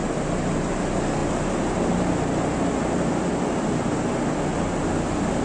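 A steady low mechanical hum under an even hiss, unchanging throughout.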